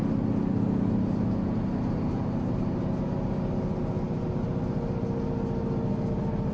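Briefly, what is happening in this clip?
Mercedes-Benz Citaro O530G articulated city bus with Voith DIWA 3 automatic transmission, heard from inside while under way: steady engine and driveline running.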